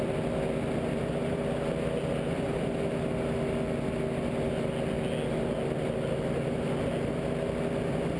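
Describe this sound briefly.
Tandem paramotor trike's engine and propeller running in flight, a loud steady drone that holds one pitch throughout: the motor at constant cruise throttle.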